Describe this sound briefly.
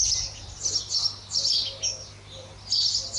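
English birdsong.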